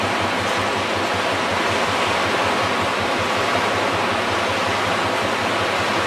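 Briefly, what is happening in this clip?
Fast river water rushing below the bridge, a steady, even hiss.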